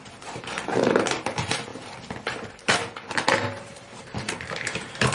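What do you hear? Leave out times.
Packaging being handled while a parcel is unpacked: irregular rustling, clicks and taps of cardboard and plastic.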